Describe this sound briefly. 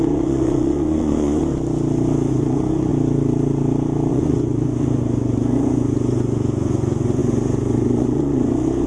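Off-road vehicle engine running at a steady cruising speed along a muddy track, heard close up from on board.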